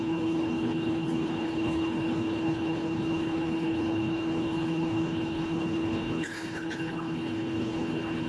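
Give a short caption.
Boeing 737 jet engines heard from inside the passenger cabin: a steady hum with several steady tones.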